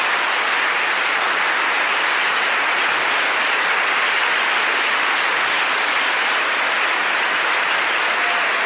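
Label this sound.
applause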